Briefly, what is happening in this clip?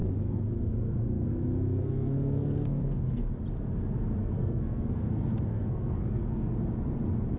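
Cabin sound of a 2013 Volkswagen Passat's 2.0 TDI four-cylinder turbodiesel and road rumble on the move.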